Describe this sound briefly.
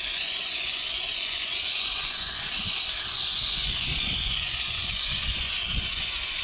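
Air-powered undercoating spray gun hissing steadily as it sprays a thick homemade latex-paint and microballoon coating.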